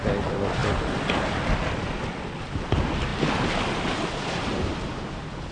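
Wind buffeting the microphone over the steady wash of sea waves on the shore.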